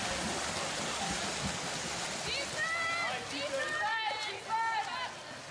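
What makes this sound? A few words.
splashing water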